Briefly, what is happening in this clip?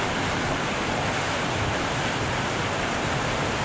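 Månafossen waterfall's steady rush of falling water, an even noise that does not change.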